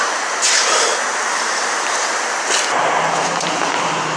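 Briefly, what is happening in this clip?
Handling noises and scattered light clicks.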